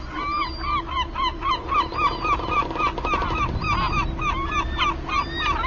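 A flock of birds calling: many short honking calls, several a second and overlapping, cutting off abruptly near the end.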